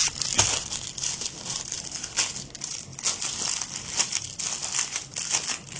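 Plastic packaging bags crinkling and rustling while being handled and opened, in irregular crackles that come and go.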